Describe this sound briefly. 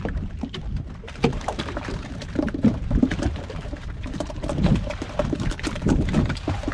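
Sea water slapping and lapping against the hull of a small open fishing boat, with wind rumbling on the microphone and scattered small knocks and taps throughout.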